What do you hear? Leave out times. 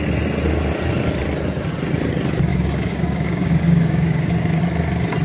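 An engine running steadily at idle, a low even hum with no change in speed.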